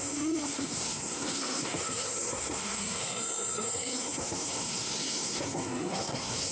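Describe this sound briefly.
ICE high-speed train running past along the platform.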